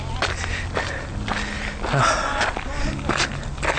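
Footsteps of a hiker climbing a sandy, gritty hill trail: a few uneven steps on dirt and rock.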